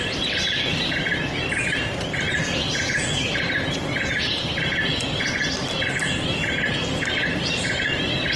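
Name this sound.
birds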